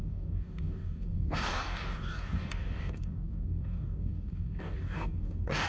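Wind rumbling steadily on the microphone on a kayak at sea, with short hissing bursts about one and a half seconds in and again near the end, and a few faint clicks.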